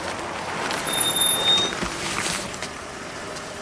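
Film soundtrack background noise: a steady traffic-like wash that swells about a second in, with a couple of brief high tones and faint clicks.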